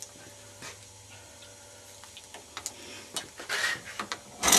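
Light clicks and taps of a plastic laptop charger brick being handled and set into a bench vise over a steady low hum; near the end a loud rasping scrape starts as the vise is tightened on the charger.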